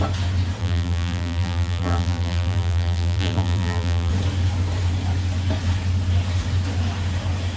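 Litti (sattu-stuffed wheat dough balls) sizzling steadily as they deep-fry in hot ghee in a kadhai, with a steady low hum underneath. A few light clicks of a metal spoon against the pan.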